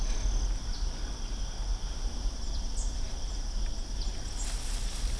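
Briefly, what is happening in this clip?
Field insects, crickets, chirping steadily over a loud low rumble.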